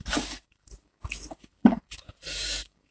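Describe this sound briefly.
Eating by hand: fingers mixing rice and curry on a steel plate, with chewing, heard as a run of short irregular smacks and clicks.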